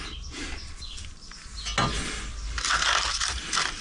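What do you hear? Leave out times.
Metal roof rack parts being handled and fitted: scattered clinks, knocks and rattles at irregular intervals, with a few louder knocks.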